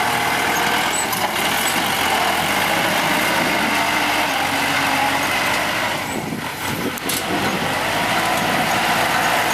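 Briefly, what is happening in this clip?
Kubota tractor's diesel engine running under load while its front blade pushes soil and rock. The engine note rises and falls, with two short dips in loudness.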